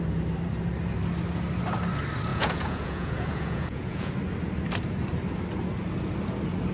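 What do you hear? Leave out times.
Street ambience: a steady low rumble of passing and idling vehicle engines, with a few sharp clicks and clatters.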